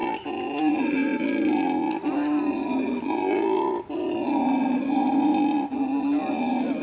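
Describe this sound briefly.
A monkey calling loudly and almost without pause, in a long, steady, grunting roar that breaks only briefly a few times.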